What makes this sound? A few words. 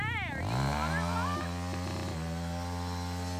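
dirt bike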